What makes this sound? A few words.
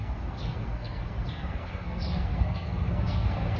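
bird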